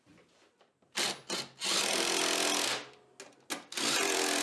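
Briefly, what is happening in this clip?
Scattered light clicks and taps from handling small parts.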